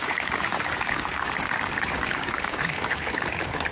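Crowd in the stands applauding, a steady dense patter of many hands clapping.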